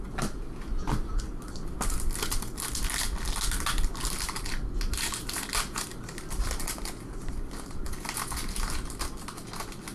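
Foil trading-card pack wrapper crinkling and tearing as it is ripped open by hand. A few separate crackles come first, then dense, irregular crackling from about two seconds in.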